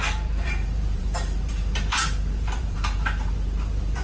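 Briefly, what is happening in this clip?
Irregular light clicks and taps of cable connectors and wires being handled and plugged back into an LCD TV's main board.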